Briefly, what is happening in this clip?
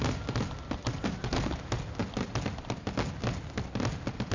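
Consumer aerial fireworks in their finale.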